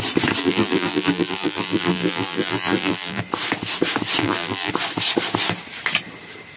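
Inflated rubber balloon being handled and rubbed, a fast, irregular run of rubbing scrapes that stops about five and a half seconds in.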